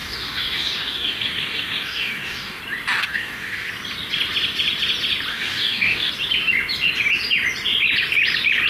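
Small birds chirping and singing in quick runs of short notes, faint over a light background hiss, with a single sharp click about three seconds in.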